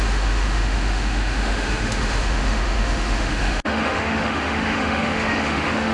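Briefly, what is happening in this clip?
Large engines running with a steady hum.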